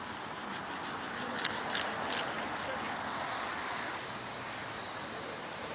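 Busy city street ambience: a steady wash of traffic noise and passers-by's voices, with a few short sharp clicks about one and a half to two and a half seconds in.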